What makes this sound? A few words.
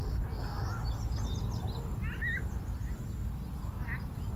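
bird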